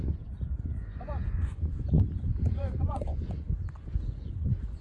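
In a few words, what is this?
goat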